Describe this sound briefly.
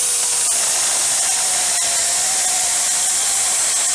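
Handheld cordless mini chainsaw running steadily while its chain cuts a notch into a wooden board.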